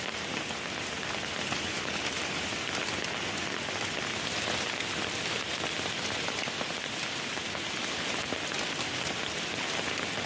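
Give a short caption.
Steady rain falling close by, a dense patter of drops.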